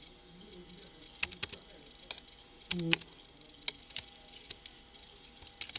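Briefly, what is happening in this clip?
Computer keyboard keys clicking in irregular strokes as text is typed.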